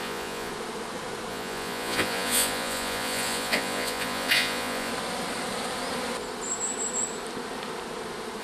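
Honeybees humming steadily around their hives, with a few light clicks and one sharp click about halfway through.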